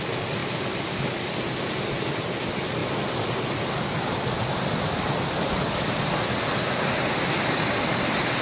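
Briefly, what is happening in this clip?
Waterfall cascading over rocks.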